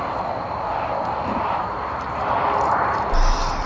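Steady, slowly swelling rushing noise of outdoor night ambience picked up by a phone recording, with a low bump near the end.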